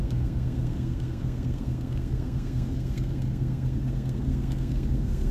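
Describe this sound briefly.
Car driving on a wet road, heard from inside the cabin: a steady low engine and road drone.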